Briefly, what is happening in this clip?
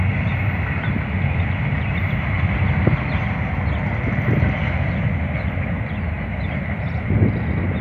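Norfolk Southern freight train rolling past: a steady rumble of wheels on rail, with a few scattered knocks.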